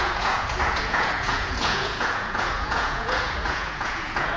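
Table tennis balls clicking off bats and tables in quick succession, a few ticks a second, echoing in a large sports hall.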